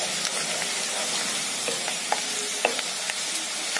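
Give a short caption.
Sliced onions frying in hot oil in a kadhai, a steady sizzle, with scattered sharp clicks as a wooden spoon stirs them round the pan.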